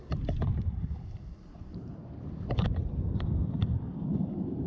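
Wind noise on the microphone aboard a small boat, with a few sharp clicks and knocks as a spinning rod and reel are picked up and handled on the deck.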